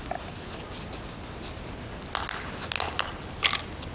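Priest breaking the large communion host, a thin unleavened wafer, by hand over the chalice: quiet at first, then a quick run of sharp, crisp cracks starting about halfway through.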